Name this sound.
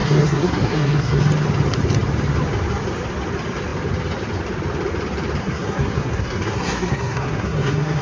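motor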